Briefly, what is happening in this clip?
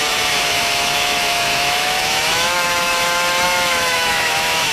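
Two-stroke gas chainsaw cutting into a log at full throttle, its pitch dipping and rising under load.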